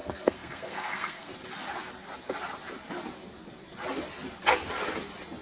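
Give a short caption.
Kittens' paws scuffling and scrabbling on a corrugated cardboard scratcher ramp and carpet as they chase and pounce.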